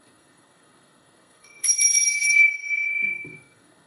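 A small bell rung in a quick run of about five strikes a little under two seconds in, then ringing out on one high, clear tone that fades over about a second and a half. Two soft low knocks sound as the ring dies away.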